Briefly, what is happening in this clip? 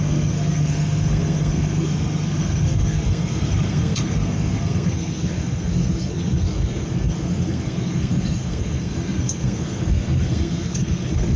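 Heavily loaded tractor-trailer running at highway speed on wet pavement: a steady low engine hum over tyre and road noise, with a couple of faint ticks.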